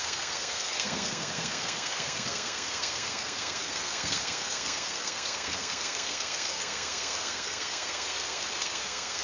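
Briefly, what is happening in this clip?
Steady rain falling, an even hiss throughout.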